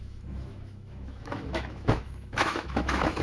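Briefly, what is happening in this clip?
Plastic blister packaging crinkling and crackling, with objects knocking about as it is rummaged through.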